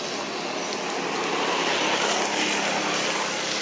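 A passing motor vehicle, its noise swelling to a peak about two seconds in and then fading.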